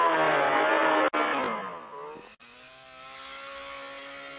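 Snowmobile engine revving high with a wavering pitch. After about a second and a half the revs drop and fall away, and a quieter snowmobile engine runs at a steady, lower pitch.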